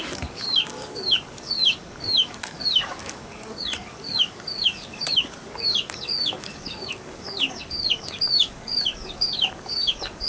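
A bird chirping over and over: short, high, falling peeps, about two to three a second, without a break.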